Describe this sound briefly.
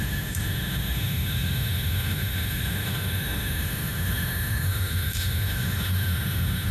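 Small electric motor and gears of a battery-powered BRIO Old Steam Engine toy train running steadily along plastic track, a faint whirring hum that swells briefly. A few sharp clicks come through as it runs.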